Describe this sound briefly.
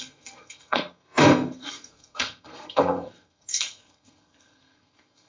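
Knife striking a cutting board as food is chopped by hand.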